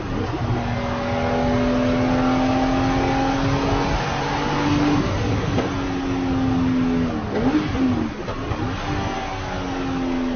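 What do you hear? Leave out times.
Race car engines at high revs, accelerating and shifting through the gears: the pitch climbs and falls back again and again.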